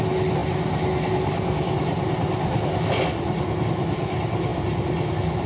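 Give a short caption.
Train running along the track, heard from the driver's cab: a steady rumble of wheels and traction with a constant hum.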